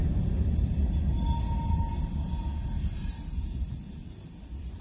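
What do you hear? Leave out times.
CSX freight train's cars rolling past with a steady high-pitched wheel squeal.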